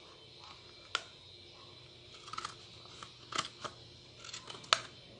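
Scissors snipping through a soft plastic cup-noodle cup, a series of sharp snips about a second apart.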